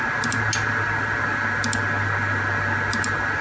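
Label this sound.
computer mouse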